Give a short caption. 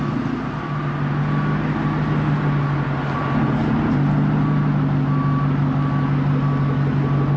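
Chevrolet Silverado pickup's engine started.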